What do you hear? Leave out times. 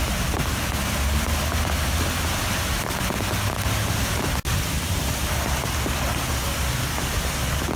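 Steady rain falling, with scattered sharp drop ticks over an even hiss and a low rumble underneath.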